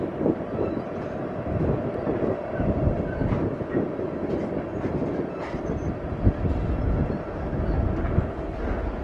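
A Union Pacific freight train's cars rolling past on the rails, a steady rumble with irregular knocks and clatter from the wheels.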